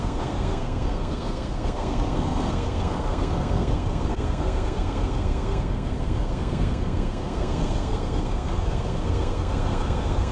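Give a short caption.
Yamaha R15 motorcycle's single-cylinder engine running steadily while riding at speed, under steady wind rush on the helmet microphone.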